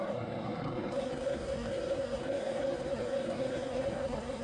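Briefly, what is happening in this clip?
Milling machine spindle running with a steady whine while a drill bit cuts holes in a metal bar.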